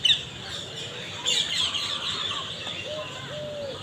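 Small birds chirping and twittering, with a busy run of quick chirps about one and a half seconds in. A series of short, lower arched notes comes near the end.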